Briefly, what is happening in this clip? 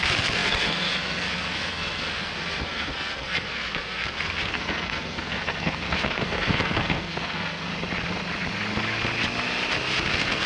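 Motorcycle engine pulling along a winding road, its revs climbing and dropping back several times as it shifts gears and rolls on and off the throttle, with wind buffeting the microphone.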